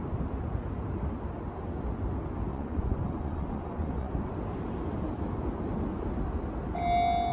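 Steady low rumble, then about seven seconds in a Japanese level crossing's warning alarm starts ringing with a steady high tone as the crossing begins to close for an approaching train.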